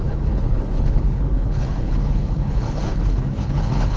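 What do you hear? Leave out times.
Steady low rumble of a car driving, road and engine noise heard from inside the cabin.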